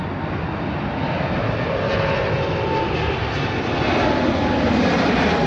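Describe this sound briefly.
Boeing 787 jet climbing out after takeoff and passing overhead: a steady jet rumble builds.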